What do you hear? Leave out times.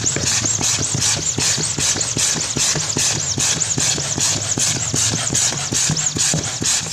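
Electric balloon pump running steadily and blowing air into a balloon: a continuous rapid fluttering hiss over a low hum.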